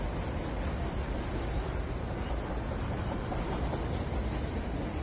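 Freight train autorack cars rolling past close by: a loud, steady rumble of wheels on rail.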